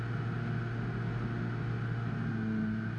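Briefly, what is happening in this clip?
Electric motor and propeller of an FPV model airplane, heard through its onboard camera: a loud, steady hum.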